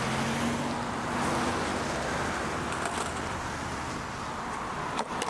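Skateboard wheels rolling on asphalt, a steady rolling rumble and hiss, mixed with road traffic passing alongside. A few sharp clicks come about three and five seconds in.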